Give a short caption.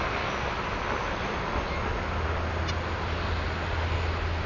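Airliner engines, a steady rushing rumble that swells and fades as an aircraft passes.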